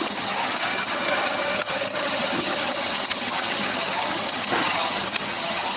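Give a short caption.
Steak and vegetables sizzling on a hot cast-iron serving plate: a steady hiss with scattered faint crackles.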